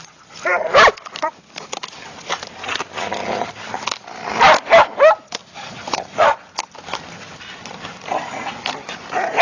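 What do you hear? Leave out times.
Dogs barking in play.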